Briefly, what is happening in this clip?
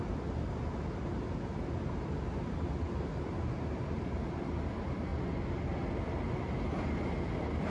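MTR West Rail Line electric trains running over the tracks and points.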